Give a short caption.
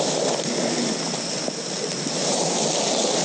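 Wind buffeting an outdoor camera microphone, a rushing noise that swells and eases, with a steady high-pitched hiss above it and a few short clicks.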